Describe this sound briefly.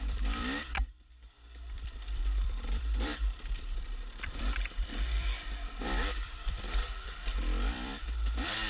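KTM dirt bike engine being ridden hard, revving up and down over and over, its pitch rising and falling with the throttle.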